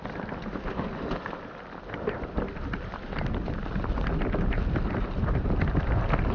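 Mountain bike descending a wet, muddy trail, heard from a camera on the bike or rider: a steady rumble of wind on the microphone and tyres over the mud, with many small clicks and knocks from the bike and trail. The rumble grows louder about halfway through as the bike picks up speed.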